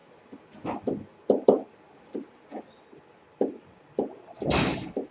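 Interactive whiteboard pen writing on the board's surface: a run of short taps and scrapes, irregular like handwriting, with a louder half-second rush of noise about four and a half seconds in.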